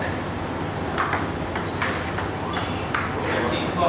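Table tennis rally: the ping-pong ball clicking back and forth between the paddles and the table, in a quick run of about seven hits starting about a second in.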